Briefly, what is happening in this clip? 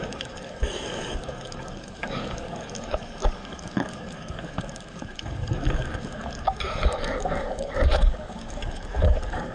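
Underwater sound picked up through a camera housing on a scuba dive: irregular sharp clicks and crackles over a low rumbling noise.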